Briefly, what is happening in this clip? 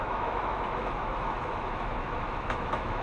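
Steady road and wind noise of a car driving at speed, heard from inside the cabin, mixed with the rumble of a passenger train running alongside.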